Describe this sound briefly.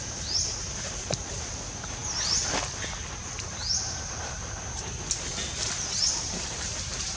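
Forest ambience: a steady high-pitched drone.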